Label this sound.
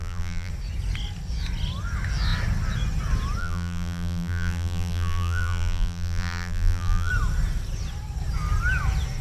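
bird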